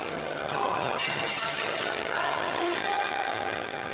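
Several people talking at once in a large, echoing sports hall, with a thump about a second in.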